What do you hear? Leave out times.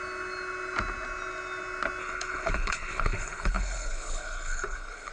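Steady mechanical whine from the radio-controlled model jet, with a few high tones slowly falling.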